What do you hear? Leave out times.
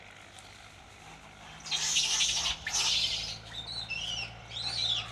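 Animal calls.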